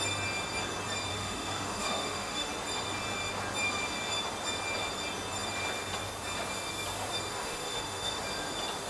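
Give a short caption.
Laminate flooring production-line machinery running steadily, with a low hum and several high whining tones that pulse in a quick, regular rhythm.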